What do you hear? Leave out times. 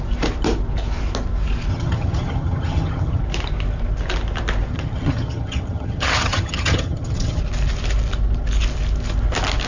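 Steady low drone of the ferry's engines through the cabin, with plastic bags crinkling and light clicks of a spoon in a cup of noodles.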